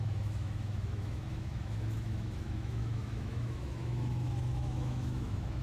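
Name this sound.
engine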